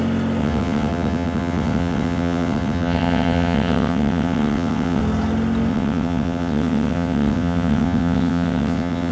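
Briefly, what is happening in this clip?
A boat's motor running steadily at one even pitch, heard from aboard.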